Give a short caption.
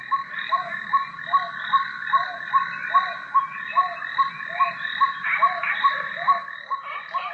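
The projector lamp's built-in nature sounds playing through its own small speaker.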